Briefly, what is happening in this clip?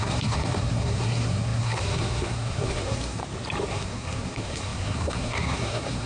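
Calm sea water lapping faintly at a rocky shore, with small splashes and ticks over a steady low hum.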